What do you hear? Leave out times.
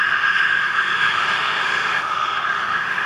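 Model railway diesel locomotive with a DCC sound decoder running past, its engine sound played through the onboard speaker together with the running noise of the train on the track.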